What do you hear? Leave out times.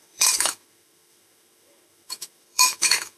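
A few short metallic clinks of a steel spoon against a cooking pan.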